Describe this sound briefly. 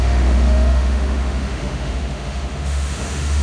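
A DB class 643 Talent diesel multiple unit pulls away from the platform, its diesel engines running up to a loud, deep rumble as it accelerates past.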